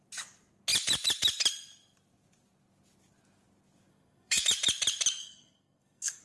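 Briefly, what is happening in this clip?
Rose-ringed (Indian ringneck) parakeet squawking: short shrill single calls.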